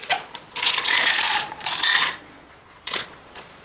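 A small medicine package being opened and handled by hand: a few short bursts of crinkling and clicking, the longest lasting about a second, starting just under a second in.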